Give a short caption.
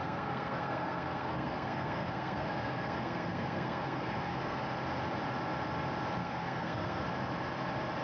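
Twin V-16 Detroit Diesel two-stroke engines of an old torpedo retriever boat running steadily under way: a constant drone with a low hum and a few steady higher tones.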